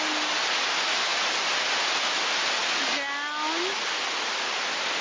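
Steady rush of falling water from Kakabeka Falls, a large waterfall. It eases somewhat about three seconds in.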